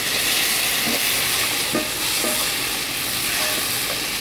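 Sauce sizzling in a pan on a gas hob while a spatula stirs and scrapes through it, with two louder knocks near the end.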